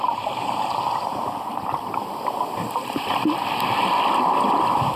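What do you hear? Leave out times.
Muffled water noise recorded underwater in shallow sea over a pebble bottom.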